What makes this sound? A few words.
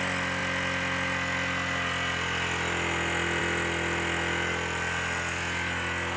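motorcycle engine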